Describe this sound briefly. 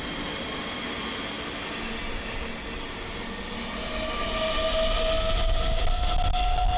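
Electric multiple-unit passenger train on the rails.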